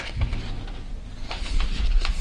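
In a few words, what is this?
paper pages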